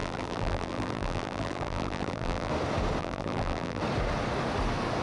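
Flybridge motor yacht passing close by: a steady rush of churned water from its hull and wake over a low rumble.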